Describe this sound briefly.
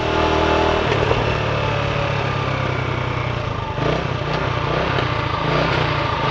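Motorcycle engine running steadily on the move, its pitch shifting several times as the revs change.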